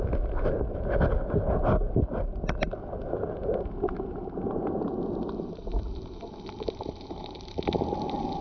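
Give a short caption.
Muffled underwater water noise picked up by a submerged camera on a coral reef: a steady gurgling rush with many scattered small clicks and crackles.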